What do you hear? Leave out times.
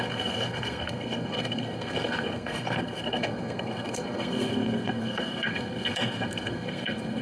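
Irregular sharp clicks, light metallic knocks and scrapes, a few much louder than the rest, from hands working on a lowering link at a car's front suspension.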